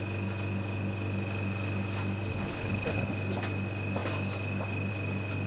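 A steady electrical hum with a thin high whine, the recording's own background noise, broken by a few faint clicks in the middle. No sound from the fox is heard.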